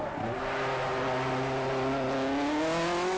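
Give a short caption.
Rally car engine revving hard through the gears: the pitch climbs, drops at each upshift and climbs again, over a haze of tyre noise.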